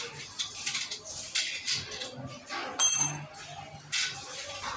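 Metal clicks and knocks as a satellite dish's metal bracket, arm and bolts are handled and fitted by hand. One short ringing clink about three seconds in is the loudest.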